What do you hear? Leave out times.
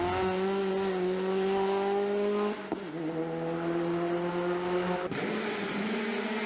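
Subaru Impreza rally car's flat-four engine running hard at high revs up a hillclimb.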